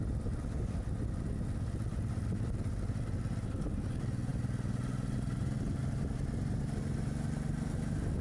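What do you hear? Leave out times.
Honda motorcycle with sidecar cruising on the open road: a steady engine drone mixed with a continuous rush of wind and road noise.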